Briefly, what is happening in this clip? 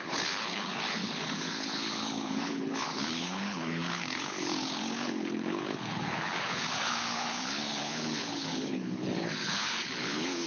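Several motocross bikes racing round a dirt track, their engines revving up and dropping back again and again, overlapping one another as they pass.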